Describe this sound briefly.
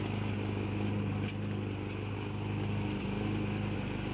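Toro Recycler self-propelled mower's small engine running steadily at speed while the mower drives forward.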